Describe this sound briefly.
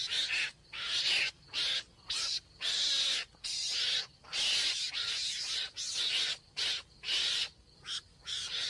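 Mongoose calling.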